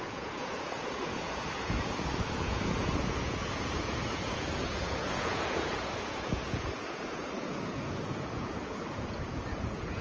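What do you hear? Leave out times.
Sea surf washing in over shallow sand in a steady, foaming wash.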